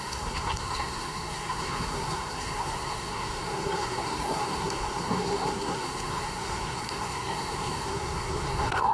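Steady underwater water noise with a low hum, as heard through a submerged camera. About eight and a half seconds in, a sharp click is followed by loud, rough sounds that come again near the end.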